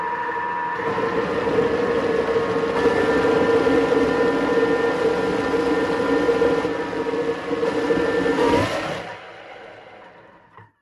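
Electric food processor motor running steadily with a whine, mixing raw minced meat with spices and tomato paste into lahmacun filling. Its pitch shifts slightly twice early on, then it switches off about nine seconds in and spins down.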